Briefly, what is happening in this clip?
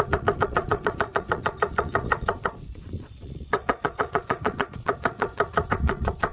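Chef's knife rapidly slicing shallots on a wooden chopping board.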